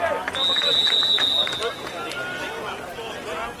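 A referee's whistle blows one steady high note for about a second, signalling that the play is dead, over faint shouting from players on the field.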